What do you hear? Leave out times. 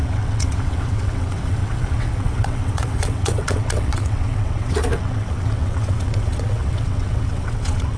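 A steady low engine drone runs throughout. Over it come sharp cracks and snips as a cooked crab's shell is cut with kitchen scissors and broken apart by hand.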